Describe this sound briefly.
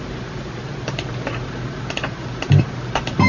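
Typing on a computer keyboard.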